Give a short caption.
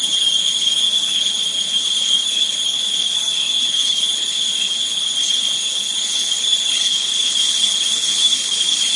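Steady high-pitched chorus of forest insects, a continuous shrill drone that does not break or change.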